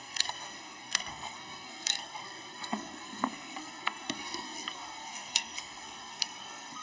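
Kitchen scissors snipping through a whole fish's fins and tail: about ten sharp, crisp snips at irregular intervals.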